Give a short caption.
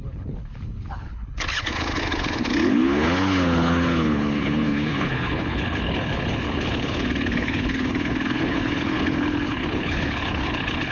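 KTM enduro trail motorcycle's engine, heard from the rider's helmet camera.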